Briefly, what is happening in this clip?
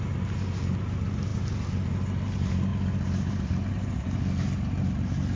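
1965 Ford Falcon's inline six-cylinder engine idling steadily.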